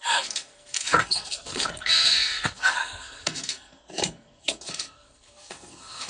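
A series of short, irregular animal growls and cries from lions pinning down a live zebra.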